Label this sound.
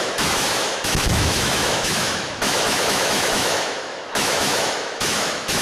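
gunfire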